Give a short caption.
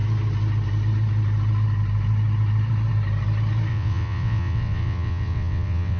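1968 Dodge Charger R/T's V8 idling.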